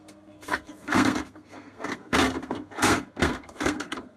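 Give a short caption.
Metal side cover of a Dell PowerEdge T610 tower server being handled and fitted back onto the case: a quick run of irregular clanks, knocks and scrapes of sheet metal.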